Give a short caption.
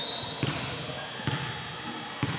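A youth basketball game in a gym: the ball bouncing on the hardwood floor, with shouting voices from players and spectators.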